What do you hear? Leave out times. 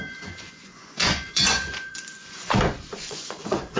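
Wrenches and a car's custom exhaust muffler clanking and knocking as the exhaust is unbolted and taken down, in sharp, irregular metal knocks.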